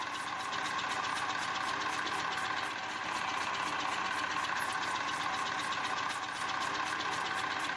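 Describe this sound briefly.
Small wooden DIY model diesel engine being started: a few slow knocks that quicken.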